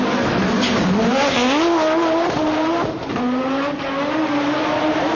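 Audi Quattro rally car's turbocharged five-cylinder engine running hard at high revs. Its pitch climbs, drops sharply twice around the middle as it shifts gear, then rises again toward the end.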